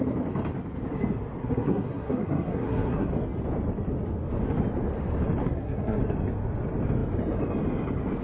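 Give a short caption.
CSX intermodal freight train's double-stack container cars and trailer flatcars rolling past, their wheels running steadily on the rails.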